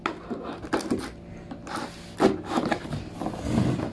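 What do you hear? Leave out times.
Cardboard box being handled and turned over, giving irregular scrapes, taps and rustles of cardboard and packing tape, over a faint steady hum.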